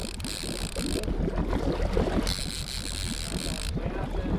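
Trolling fishing boat's engine running steadily, a low drone, under a rushing noise of wind and water.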